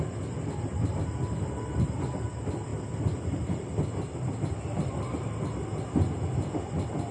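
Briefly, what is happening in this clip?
LG Direct Drive 7 kg front-load washing machine in its wash cycle, the drum turning wet, soapy laundry in water with a steady low churning noise.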